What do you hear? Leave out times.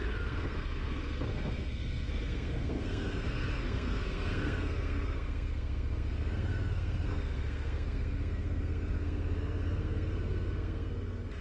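KTM 1290 Super Adventure R's V-twin engine running steadily at low road speed, heard from the rider's position.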